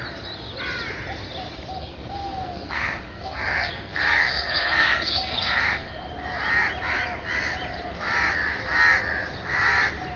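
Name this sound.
crow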